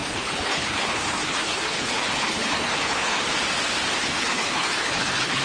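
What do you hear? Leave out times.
Steady hiss of city road traffic on a wet road, tyres running through surface water.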